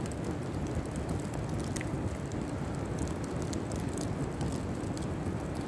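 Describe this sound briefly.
Open fire burning in a fire pit: a steady low rushing sound with many small, sharp crackles and pops scattered throughout.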